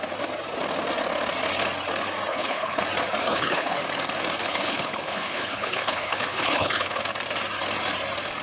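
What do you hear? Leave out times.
Komptech Chippo 8010C wood chipper running, its spiked feed roller drawing in and shredding logs: a steady machine drone under a dense, irregular rattle and knocking of wood being chipped.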